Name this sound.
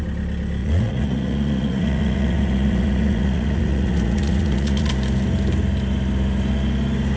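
chainsaw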